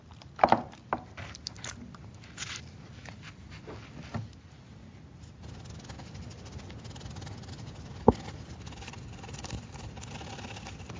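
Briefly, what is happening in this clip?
Gloved fingers squishing and smearing thick red gel over rusted metal, with sticky clicks and squelches.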